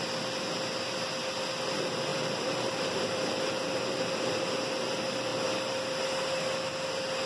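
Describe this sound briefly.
Hose-type dog grooming dryer running steadily: a loud rush of air with a steady motor whine.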